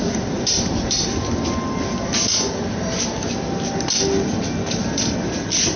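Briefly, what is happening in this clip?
Wood and charcoal fire crackling in a metal bucket stove.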